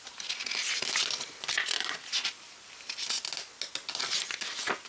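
Pages of a glossy CD booklet being turned and handled: a run of paper rustles and flicks, busiest from about a half to two seconds in.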